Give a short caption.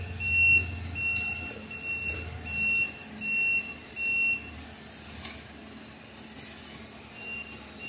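Engine of a railroad maintenance-of-way machine running as it creeps along the track, its backup alarm beeping in a steady series.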